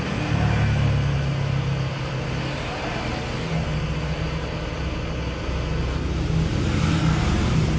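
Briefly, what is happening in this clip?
Steady low rumble, like engines running, that swells and fades in level a few times.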